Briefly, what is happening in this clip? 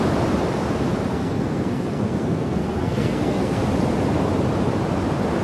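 Storm surf on the Black Sea breaking on a pebble beach.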